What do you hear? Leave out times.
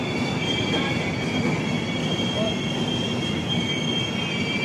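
A train rolling on the rails, a steady rumble of the wheels under a high-pitched wheel squeal that wavers between several tones.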